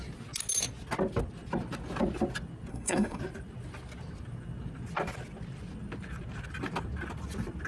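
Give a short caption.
Metal hand tools clicking and clinking on a horn's mounting bolt and bracket as the bolt is worked loose.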